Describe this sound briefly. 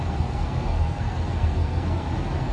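Cabin noise of a car driving on a freeway: a steady low rumble of engine and tyres on the road, with a faint steady hum running through it.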